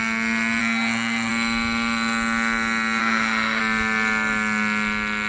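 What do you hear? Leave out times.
Small engine running with a buzzy drone.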